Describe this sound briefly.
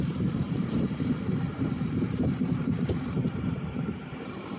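Diesel engine of a Case IH Quadtrac tracked tractor pulling a grain cart, running steadily as it drives past.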